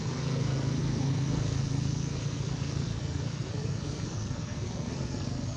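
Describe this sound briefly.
An engine running steadily with a low hum, its pitch drifting slightly.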